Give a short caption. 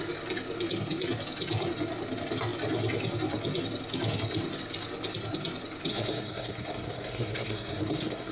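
Electric sewing machine running steadily, its needle stitching a decorative stitch through quilt fabric in a fast, even run of strokes.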